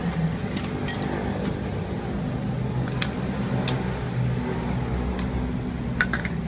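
Small sharp plastic clicks and taps as an action camera in its clear housing is unclipped from a plastic helmet side mount and handled, the two loudest near the end, over a steady low hum.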